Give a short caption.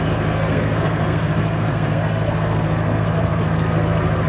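Single-engine aerobatic propeller plane's engine and propeller droning steadily overhead, growing slightly louder.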